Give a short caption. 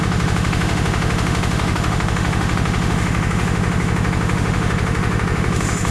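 Two-wheel hand tractor's single-cylinder diesel engine running steadily under load as it pulls a plough through dry ground, a fast even chugging.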